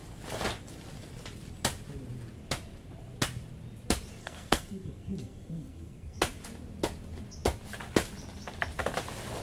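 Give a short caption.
Hand clearing at the base of banana plants: about a dozen sharp, irregular chops or snaps with bursts of rustling leaves and stalks.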